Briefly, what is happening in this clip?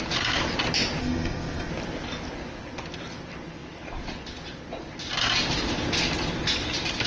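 Fork clinking and scraping on a ceramic plate while a bite of bratwurst is chewed.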